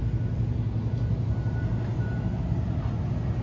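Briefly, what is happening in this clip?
Steady low mechanical drone of machinery or engines.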